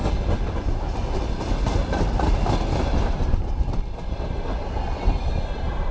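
Freight train of covered hopper wagons rolling past close by, wheels clattering over the rail joints with a heavy rumble. The higher clatter thins out about three and a half seconds in as the last wagon goes by.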